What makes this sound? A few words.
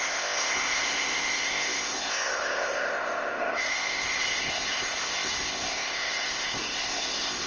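mitre saw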